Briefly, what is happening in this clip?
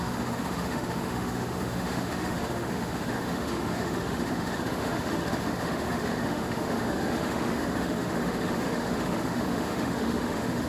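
Troy-Bilt Bronco riding lawn mower running steadily with its engine and cutting deck going while shredding light leaves; the engine note holds even throughout.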